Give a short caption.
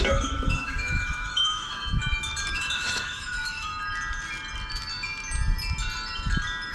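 Wind chimes ringing continuously in many overlapping, scattered metal tones.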